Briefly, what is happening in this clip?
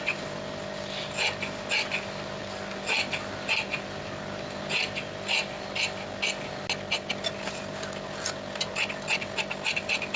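Large tailoring scissors snipping through cotton fabric as it is cut into long strips.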